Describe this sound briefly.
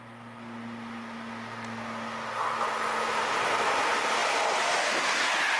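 Trenitalia electric locomotive and Intercity coaches approaching and passing at speed.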